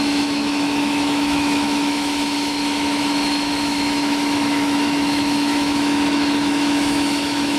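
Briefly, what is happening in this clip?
Steady drone of machinery on an airport apron around a parked jet airliner: a constant pitched hum over an even hiss, with no change in level.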